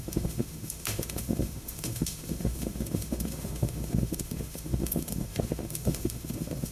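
Large open flame burning in a clay lamp: a steady low rush with frequent sharp crackles and pops.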